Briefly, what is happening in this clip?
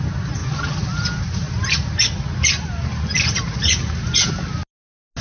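Animal calls: many short, high squeaks and squawks at irregular intervals, a few gliding in pitch, over a steady low rumble.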